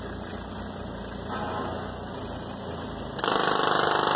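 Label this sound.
jackhammer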